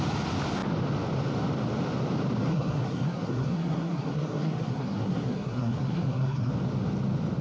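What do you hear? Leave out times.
Steady rushing noise of wind on the microphone and water along the hull of a moving passenger boat, with a low drone from the boat underneath.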